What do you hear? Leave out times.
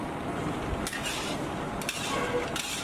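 Metal spatula scraping and stirring chicken pieces in a large iron kadai over a steady frying sizzle.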